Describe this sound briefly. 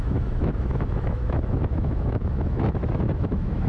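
Cadillac ATS-V's twin-turbo V6, breathing through a carbon fiber cold air intake, running at road speed under heavy wind and road noise.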